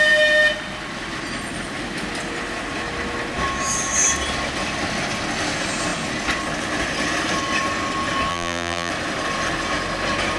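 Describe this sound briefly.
Manx Electric Railway electric tram with its trailer running along the line.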